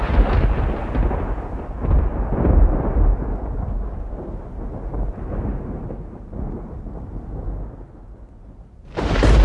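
A deep boom that rolls on like thunder and slowly fades over about nine seconds. A second boom hits near the end.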